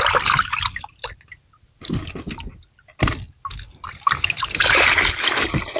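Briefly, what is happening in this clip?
Gill net being hauled by hand out of canal water.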